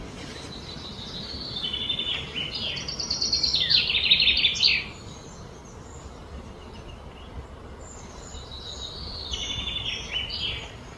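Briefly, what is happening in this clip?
Outdoor ambience with a bird singing.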